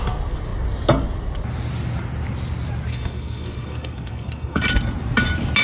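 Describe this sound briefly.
Fresh charcoal briquettes being dumped and set on a cast-iron camp oven and its lid.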